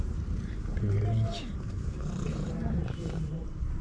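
A cat being stroked, purring and making a few short, low meows: one about a second in, and more past the middle.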